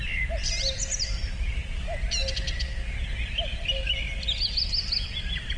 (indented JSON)
{
  "title": "Berlin, Buch, Mittelbruch / Torfstich - wetland, nature reserve",
  "date": "2020-06-19 04:00:00",
  "description": "04:00 Berlin, Buch, Mittelbruch / Torfstich 1",
  "latitude": "52.65",
  "longitude": "13.50",
  "altitude": "55",
  "timezone": "Europe/Berlin"
}